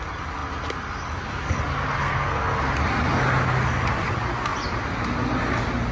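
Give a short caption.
A passing road vehicle.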